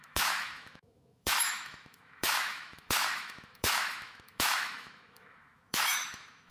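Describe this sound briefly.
Glock 19X 9mm pistol firing a long string of about thirty shots, each with a short fading echo.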